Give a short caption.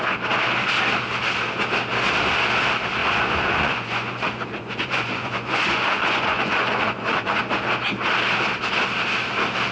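Dry granular fill pouring from a paper bag through a hole into a hollow steel hot-water tank.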